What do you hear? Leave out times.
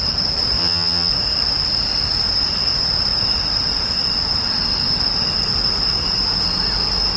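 Insects trilling: one steady high-pitched trill.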